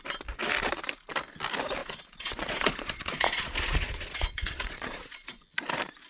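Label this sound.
clinking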